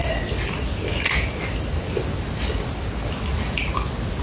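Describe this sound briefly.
A person biting into and chewing a Pizza Hut Melt, a folded toasted pizza crust with a cheesy filling.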